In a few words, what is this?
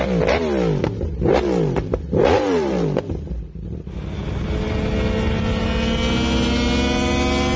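motorcycle engine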